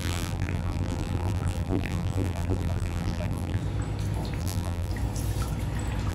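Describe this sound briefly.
Steady low hum with many faint, scattered clicks and ticks.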